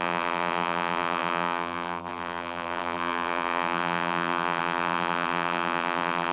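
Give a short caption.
Caterpillar RT80 telescopic forklift running steadily while its boom is raised.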